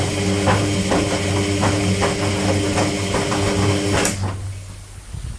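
Logik front-loading washing machine on its main wash: the drum motor hums steadily as the drum turns, with soft irregular thuds and sloshing from the wet laundry tumbling. A little over three and a half seconds in there is a click and the motor stops, the drum pausing between tumbles.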